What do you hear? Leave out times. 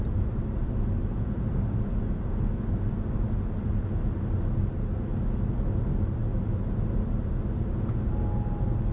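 Steady road and tyre noise heard inside a moving car's cabin.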